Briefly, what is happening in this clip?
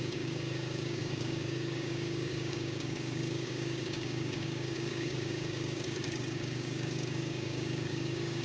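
Riding lawn mower engine running steadily at an even speed.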